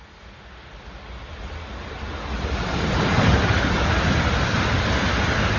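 923 series Doctor Yellow Shinkansen train passing at high speed: a rush of wind and running noise that swells over a few seconds, is loudest about three seconds in as the cars go by, and stays loud to the end.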